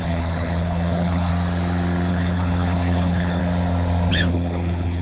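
Small fishing boat's inboard engine running steadily close to shore, a constant low drone. A gull calls once near the end.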